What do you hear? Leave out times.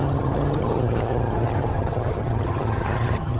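Motorcycle engine running steadily while being ridden, a continuous low rumble.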